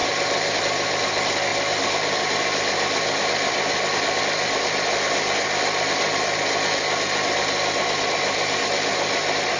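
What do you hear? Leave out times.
Wood lathe running with a pen blank spinning on its mandrel while a hand-held, free-spinning rotary sanding pad is pressed against the wood: a steady motor hum under a loud, even sanding hiss. It starts abruptly just after the opening and holds unchanged.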